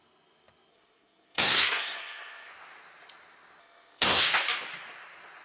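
Two very loud rifle shots about two and a half seconds apart, each followed by a long echo dying away: a sniper firing at a hovering bomber drone.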